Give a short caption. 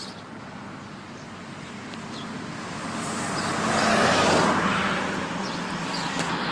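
Road traffic passing on a highway.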